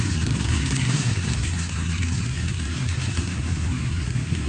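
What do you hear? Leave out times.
Three V12 engines of a multi-engine modified pulling tractor running steadily while it stands still, a loud, heavy, deep rumble.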